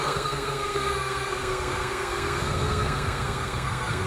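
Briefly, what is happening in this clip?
Multirotor drone's electric motors and propellers whining steadily, the pitch wavering up and down as the drone manoeuvres. Low gusts of wind rumble on the microphone now and then.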